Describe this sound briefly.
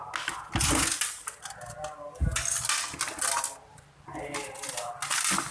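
Hard plastic clicks and knocks from a rice cooker's housing and parts being handled as it is closed up and switched on: a long irregular run of sharp taps, some of them loud.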